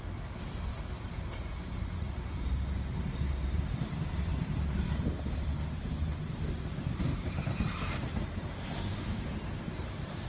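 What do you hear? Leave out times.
British Rail HST (InterCity 125) diesel train departing, its Mark 3 coaches rolling past with a steady low rumble of wheels on rail.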